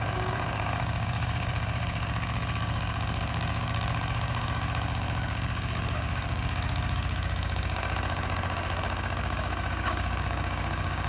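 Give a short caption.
A motor running steadily, a constant low hum with no change in speed.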